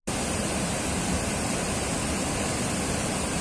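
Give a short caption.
River rapids: white water rushing steadily over and around rocks, loud and even.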